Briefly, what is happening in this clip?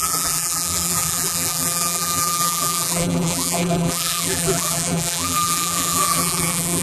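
Mechanics working under a rally car, with hand tools clinking and knocking, voices talking and a steady mechanical hum.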